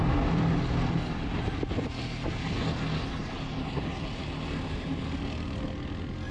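Yamaha motorcycle engine running at a steady riding speed, heard from the rider's seat with wind rushing over the microphone.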